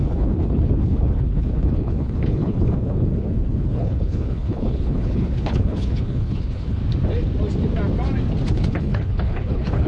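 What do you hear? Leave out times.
Wind buffeting the microphone over the steady rumble of a fishing boat running at sea, with scattered short knocks and clatter.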